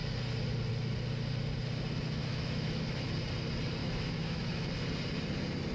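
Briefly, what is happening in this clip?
LLY Duramax 6.6 L V8 turbodiesel under way, heard at its exhaust tip.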